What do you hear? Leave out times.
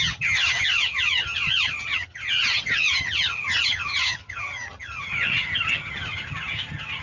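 Babblers calling.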